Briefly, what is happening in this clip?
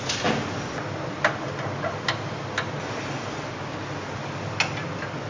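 Metal parts of a servo bar feeder clicking and clacking as a bar pusher rod and its carriage are fitted by hand.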